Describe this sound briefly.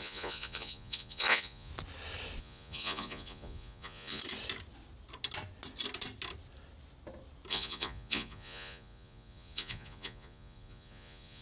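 Irregular metallic clinks, knocks and rustling from hands working on a homemade angle-grinder-driven wood lathe, setting up the log workpiece between its spindles while the motor is off.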